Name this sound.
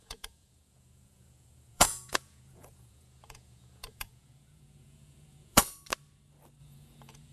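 air rifle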